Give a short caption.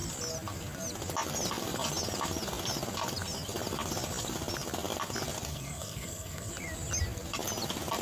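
House sparrow nestlings begging as a parent feeds them.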